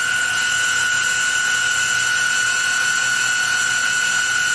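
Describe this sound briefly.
Milling machine running with a steady high whine while taking light skim cuts across an aluminium connecting rod's big end. The whine holds even all through.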